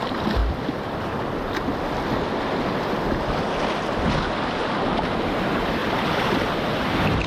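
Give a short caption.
River rapids rushing loudly and steadily around a canoe as it runs through the run-out at the tail of a whitewater rapid.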